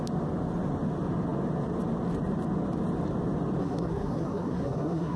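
Steady background hum of city noise with no distinct events, and a couple of faint ticks.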